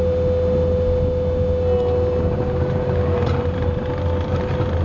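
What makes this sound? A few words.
skid steer engine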